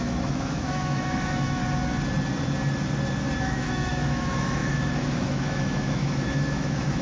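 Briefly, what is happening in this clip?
Small Kubota tractor's diesel engine running steadily under load while driving a front-mounted snowblower, heard from inside the cab, with a steady high whine over the low engine drone.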